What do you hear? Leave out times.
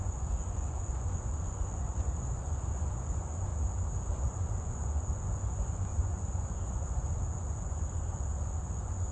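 Insects keeping up one steady, high-pitched drone over a low rumble.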